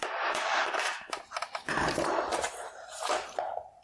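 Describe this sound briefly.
Hard plastic parts of an LED headlight housing clicking and scraping as a retaining clip behind the reflector is worked free, with several sharp clicks amid two stretches of rattling scrapes.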